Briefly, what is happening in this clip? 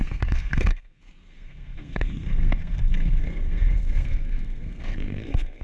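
Dirt bike engine running and revving, mixed with heavy wind buffeting and knocks on a bike-mounted camera.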